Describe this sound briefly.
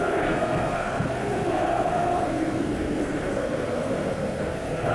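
Football stadium crowd chanting in unison.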